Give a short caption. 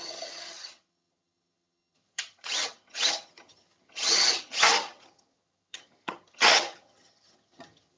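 A few short pencil scratches on wood.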